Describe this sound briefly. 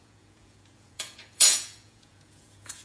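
Metal spoon clinking and scraping against a small ceramic bowl while stirring a sauce.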